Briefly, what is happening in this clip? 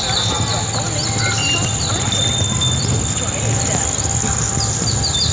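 Steady high-pitched insect chirring.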